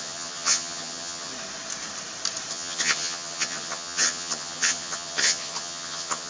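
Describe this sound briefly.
Steady hiss with a faint steady hum, broken by scattered short, sharp clicks and ticks.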